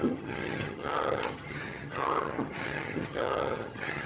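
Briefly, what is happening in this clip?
A man breathing hard and fast while exercising.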